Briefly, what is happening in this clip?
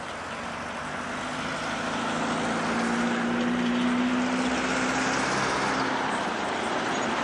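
A motor vehicle driving past on the road, over steady traffic noise.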